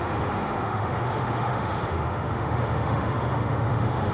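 Concrete mixer truck's diesel engine running with a steady low hum.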